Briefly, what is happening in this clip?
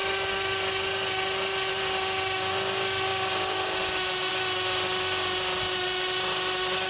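Milwaukee M12 Fuel 2504 hammer drill on speed 2 boring a quarter-inch hole into a concrete block. It starts abruptly and runs at a steady pitch under load.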